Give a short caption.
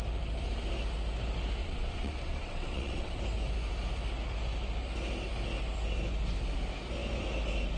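Semi-truck diesel engine running at low speed while the tractor reverses a 53-foot container trailer, a steady heavy rumble.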